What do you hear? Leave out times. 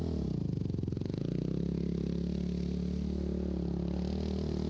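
Yamaha YFZ450 quad's single-cylinder four-stroke engine revving up and down under throttle. The pitch drops sharply and climbs back several times as the throttle is let off and opened again.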